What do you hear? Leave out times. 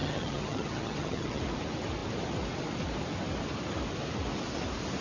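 Rushing white-water rapids of a rocky mountain river, a steady roar of water over boulders.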